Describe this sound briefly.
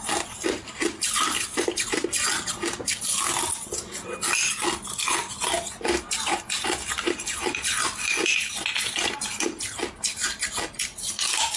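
Hard clear ice being bitten and chewed close to the microphone.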